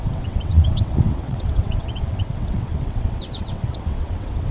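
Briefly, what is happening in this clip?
Small finches calling, scattered clusters of short, quick high chirps throughout.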